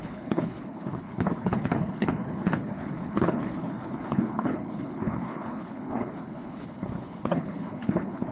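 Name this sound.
fireworks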